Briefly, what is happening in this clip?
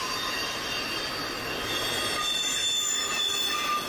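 Intermodal freight train's steel wheels squealing against the rail as the cars roll past, several high tones shifting and changing over the steady running noise of the train.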